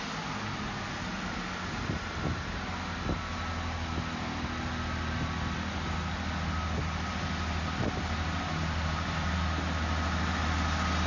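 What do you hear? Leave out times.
Diesel passenger train running past the platform.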